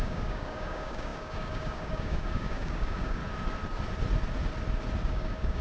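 Wind rushing and buffeting over the microphone of an e-bike coasting downhill at about 38–39 mph, with a faint steady whine underneath.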